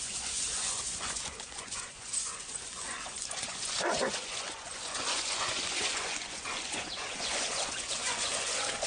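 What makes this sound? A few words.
dog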